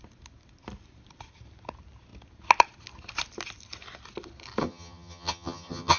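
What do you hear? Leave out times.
Plastic battery pack casing of an iRobot Braava Jet 245 being pried at by hand, giving irregular clicks and creaks from its snap clips, with a few louder sharp snaps.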